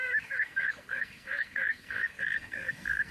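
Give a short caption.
An animal calling.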